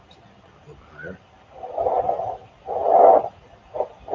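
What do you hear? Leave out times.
Electrical activity of forearm muscles, picked up by skin electrodes, amplified and played as sound: a burst of noise with each clench of the fist.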